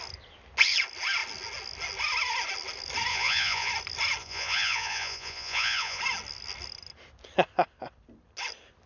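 Spinning reel's drag buzzing as a hooked fish pulls line off, the pitch rising and falling as the run speeds up and slows. It stops about six and a half seconds in, followed by a few sharp clicks.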